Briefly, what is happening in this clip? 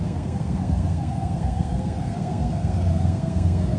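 Steady low hum of an engine running.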